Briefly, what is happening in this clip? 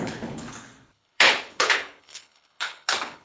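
Splitting axe striking a log on a chopping block.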